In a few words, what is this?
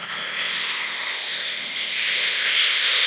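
tractor engine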